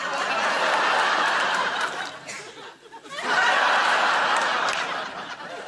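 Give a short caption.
Studio audience laughing in two waves.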